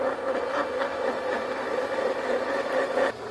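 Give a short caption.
Whine of a 1/10-scale RC4WD Trail Finder 2 crawler's brushed electric motor and gearbox driving slowly over dirt and rocks.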